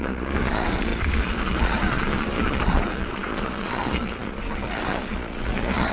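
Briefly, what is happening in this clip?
Esker Japhy single-speed mountain bike rolling fast down a rough dirt singletrack: tyres crunching over dirt and stones and the bike rattling and clattering with every bump, in a steady run of irregular knocks over a low rush.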